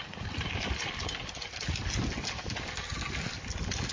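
Wind buffeting the microphone: an irregular, gusting low rumble with scattered light clicks.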